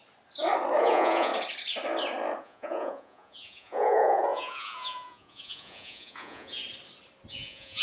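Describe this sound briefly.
Chickens and small birds calling in a farmyard: steady high chirping.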